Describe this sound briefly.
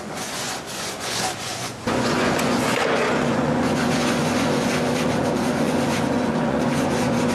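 Paper towel wet with methanol rubbed over the cast-iron body of an old bottle jack, with scraping and sharp knocks as the jack is handled on a metal tray.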